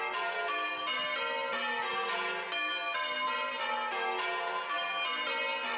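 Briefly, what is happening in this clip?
Church tower bells rung full circle by ringers pulling ropes: a steady, loud stream of strikes, one bell after another in repeated descending runs, the notes overlapping as they ring on.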